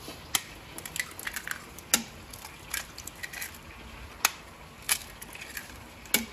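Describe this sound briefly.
Eggs being cracked open by hand over a stainless steel food processor bowl.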